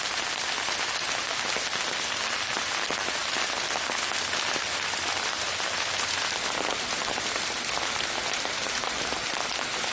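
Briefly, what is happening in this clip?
Steady hiss and splashing of water, dense with small drop-like ticks, unchanging throughout.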